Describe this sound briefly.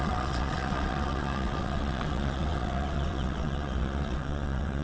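A stationary car's engine idling, a steady low rumble.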